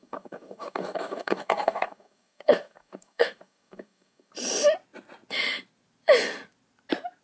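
Small clicks and rustling of a plastic toy figure being handled and moved on a tabletop, then several short, separate breathy puffs.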